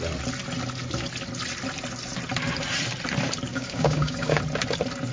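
Tap water running steadily into a metal sink full of live crabs being rinsed by hand, with scattered light clicks and knocks.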